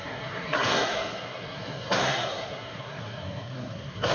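Sound track of a night-time street video played over a hall's loudspeakers: three sudden loud, noisy bursts, each fading away over about half a second.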